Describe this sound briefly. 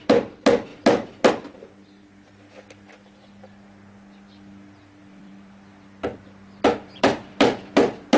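Hammer driving nails into wooden ceiling framing: three runs of about eight quick blows each.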